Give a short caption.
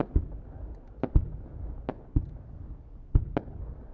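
Aerial fireworks being fired in a steady sequence.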